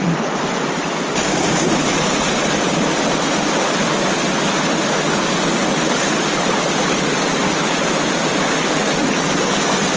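Mountain brook rushing over a small cascade into a plunge pool, a steady rush of water that gets louder about one and a half seconds in.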